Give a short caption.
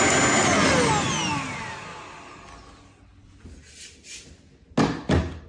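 Plastic clicks and knocks as the Shark HZ600C stick vacuum's dust cup is fitted and handled.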